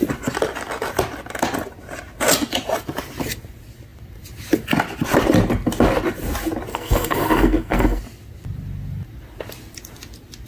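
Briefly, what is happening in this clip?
A cardboard 3D puzzle box being opened and its stacks of puzzle sheets handled on a tile floor: scraping, sliding and tapping of cardboard in bursts.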